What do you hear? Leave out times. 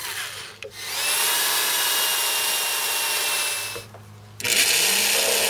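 Electric drill driving a hole saw into the plastic wall of a 55-gallon drum in two runs.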